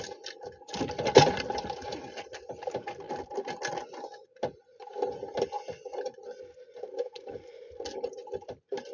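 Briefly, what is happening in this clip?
Monofilament handline being hauled in hand over hand over the side of an outrigger boat.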